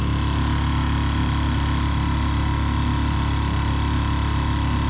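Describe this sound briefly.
Small Mercury F3.5 four-stroke outboard motor running steadily under way at a constant throttle, pushing an inflatable boat.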